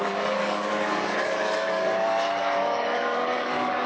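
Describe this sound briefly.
Several racing car engines running hard together at high revs, their pitches climbing slowly as the cars accelerate.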